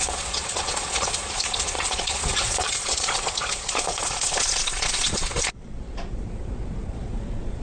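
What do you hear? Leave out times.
An egg frying in hot oil in a nonstick wok.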